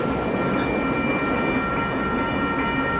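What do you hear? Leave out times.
Union Pacific geometry train passing through a station.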